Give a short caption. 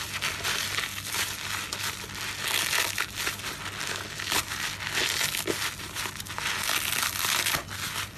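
Soapy car sponge being squeezed and torn apart by hand.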